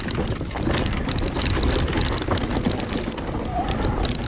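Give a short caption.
Wind buffeting a body-mounted camera's microphone while a mountain bike rides a rough trail, with the rumble of the tyres and frequent rattling knocks from the bike over rough ground.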